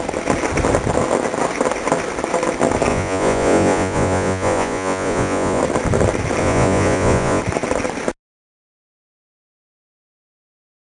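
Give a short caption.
Wind buffeting the microphone and riding noise from a mountain bike on a snowy trail: a steady rush with uneven low rumbles.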